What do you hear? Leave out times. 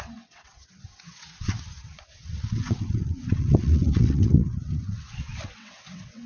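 Long strap-leaved fodder plants rustling and being cut with a hand sickle, in short crackling snips and swishes.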